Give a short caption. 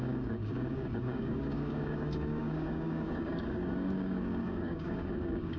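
Banger race car's engine heard from inside the stripped cabin, running hard with its pitch rising and falling again and again as it accelerates and backs off. There are occasional knocks along the way.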